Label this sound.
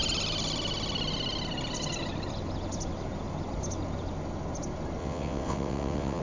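little grebe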